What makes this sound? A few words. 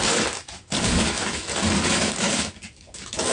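plastic bag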